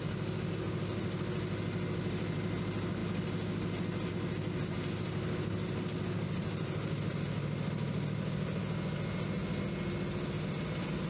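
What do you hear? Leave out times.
Volkswagen 15.190 EOD bus's front-mounted diesel engine running under way, heard from inside the passenger cabin.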